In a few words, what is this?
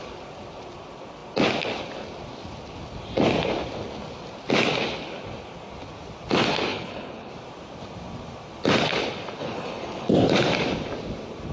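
firework cake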